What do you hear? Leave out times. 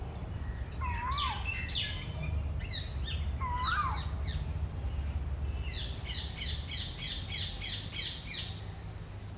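Wild birds calling outdoors.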